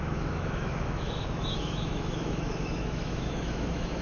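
Motorcycle running steadily while riding through street traffic, its engine note under a continuous rush of wind and road noise on the microphone.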